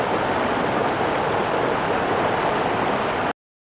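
Fast-flowing stream in full flow rushing over rocks and small cascades: a steady roar of water that cuts off abruptly about three and a half seconds in.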